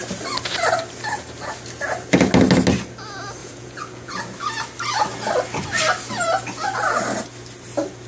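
Five-week-old bully puppies whining and squeaking in short, wavering cries, with a louder, lower sound about two seconds in.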